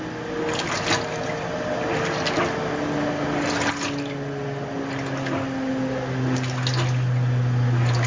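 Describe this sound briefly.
Electrolux LTM16 Direct Drive top-load washing machine agitating a load in water on its gentle Delicate program during a rinse.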